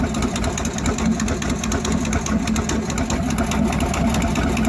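An engine idling steadily with a fast, even chatter, a stock engine sound laid under the logo card.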